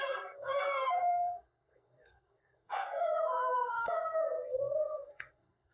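A dog whining in two long, high-pitched, wavering howls, the second one longer.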